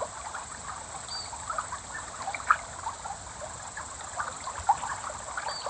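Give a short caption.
Evening chorus of crickets: a steady high-pitched trill, with a dense scatter of short clicks and ticks beneath it and an occasional faint high chirp.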